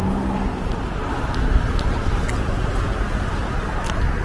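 Steady low rumble of road traffic on a busy multi-lane street, with a vehicle's engine hum that stops less than a second in.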